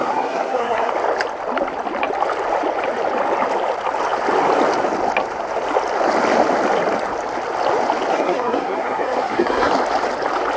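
Swollen river running fast over shallows: a steady rushing of water, high and tinted after storms, with a few faint clicks.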